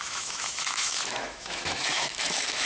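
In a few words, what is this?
wrapper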